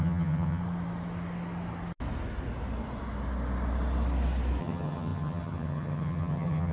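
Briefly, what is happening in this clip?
A run of short clips of supercar engines in city traffic, joined by abrupt cuts.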